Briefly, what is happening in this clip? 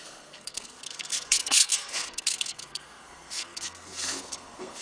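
Metallic clinking and rattling as a steel tape measure and small metal toy sewing machines are handled.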